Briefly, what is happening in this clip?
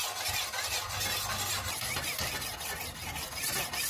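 Hand-held abrasive block scrubbed back and forth along a steel sword blade in rapid scratchy strokes, rust and grime being rubbed off the metal.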